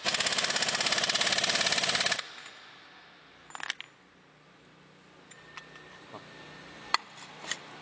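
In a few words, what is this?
impact wrench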